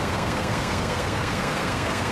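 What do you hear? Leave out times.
A high-speed electric passenger train passing at speed.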